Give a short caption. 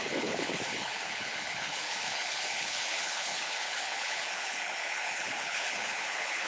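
Bulleid Battle of Britain class steam locomotive running slowly tender-first past, with a steady hiss of steam that grows louder as it draws near.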